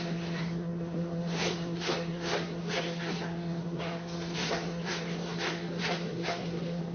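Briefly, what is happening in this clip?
Large kitchen knife cutting through a head of iceberg lettuce on a thin plastic cutting board: crisp crunching strokes.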